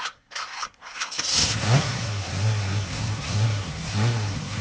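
An engine being cranked in a few short bursts, catching about a second in and then running with a slow, regular low pulse.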